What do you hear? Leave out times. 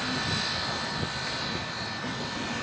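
Steam locomotive moving slowly away, heard as a steady hiss and low rumble with a couple of faint knocks.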